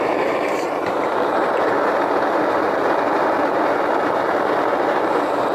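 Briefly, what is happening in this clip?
Gas blowtorch flame running steadily as it heats an aluminium housing to flow solder into a bushing's threads.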